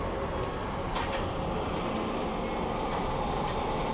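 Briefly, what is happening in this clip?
Busy street traffic with a red double-decker bus running close by.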